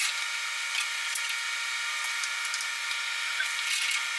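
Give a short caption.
Metal lathe with a 5C collet chuck running steadily while titanium rod stock is faced and drilled.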